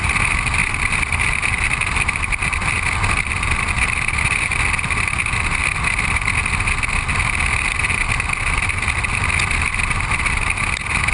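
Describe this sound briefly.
Steady wind rush and tyre noise from a car driving at road speed, picked up by a camera mounted on the outside of the car beside the front wheel.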